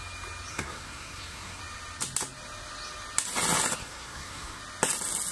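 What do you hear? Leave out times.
Stick welding with a repaired inverter arc welder.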